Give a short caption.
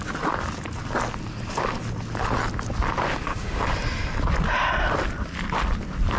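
Footsteps crunching on a loose, rocky gravel trail at a steady walking pace.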